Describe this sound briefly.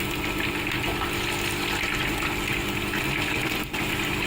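Marinated fish pieces frying in hot oil in a shallow pan: a faint, steady sizzle with fine crackling.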